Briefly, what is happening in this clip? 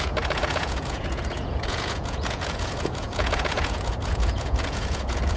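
Camera shutters from several cameras firing in rapid continuous bursts, the clicks overlapping into a dense clatter, over a steady low rumble.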